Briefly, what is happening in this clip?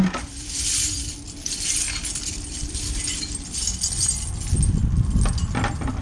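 Steel tire chains clinking and rattling link on link as they are lowered into a plastic bucket.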